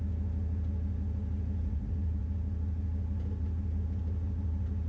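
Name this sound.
car engine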